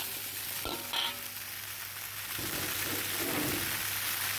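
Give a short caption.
Chicken and vegetables sizzling in a hot metal wok while being stir-fried, a metal spatula scraping and clinking against the pan again and again.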